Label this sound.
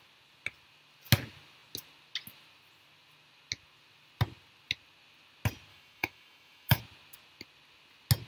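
volleyball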